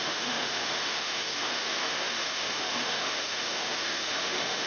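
Welding on a steel pipe: a steady, even hiss.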